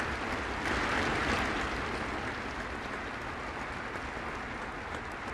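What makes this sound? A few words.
crowd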